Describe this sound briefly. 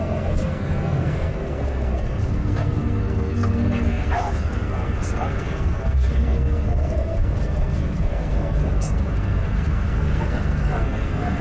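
Low, steady engine and road rumble of a moving bus heard from inside the cabin, with indistinct passenger chatter and a few light knocks.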